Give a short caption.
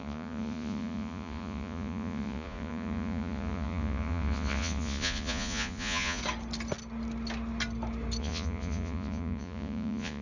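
Broken motorcycle pieces, plastic and glass, clattering and scraping as they are handled on the road.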